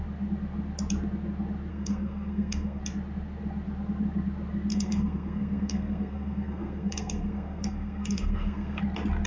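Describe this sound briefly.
Scattered clicks of a computer mouse and keyboard, some in quick pairs, over a steady low hum.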